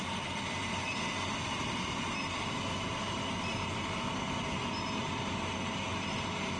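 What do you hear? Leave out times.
Small induction melting furnace running at power to heat a glowing crucible: an even mechanical hum and whine with a few thin steady tones and faint regular ticks.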